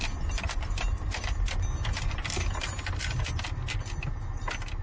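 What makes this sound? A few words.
minivan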